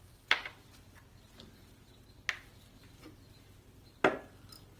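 Small glass beakers and a metal solvent bottle set down one after another on a tabletop: three sharp knocks about two seconds apart, the last the loudest, with a few faint taps between.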